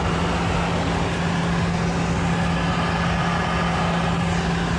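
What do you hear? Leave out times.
Steady drone of a jet airliner heard from inside the cabin: even engine and air noise with a constant low hum.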